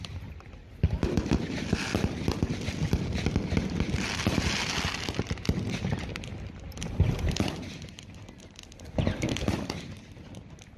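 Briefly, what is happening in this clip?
"Adrenaline" consumer fireworks cake firing shot after shot: sharp bangs and crackling. A dense run of rapid reports comes early.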